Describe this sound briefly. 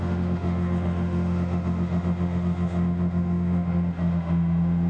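Rice combine harvester's diesel engine running steadily as the machine drives along, a constant hum with no change in pitch.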